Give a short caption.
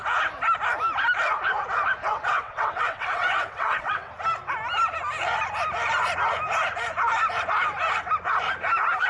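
Sled dogs barking and yelping in a loud, dense, unbroken chorus.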